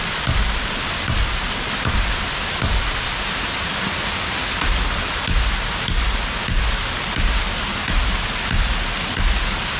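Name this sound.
chopping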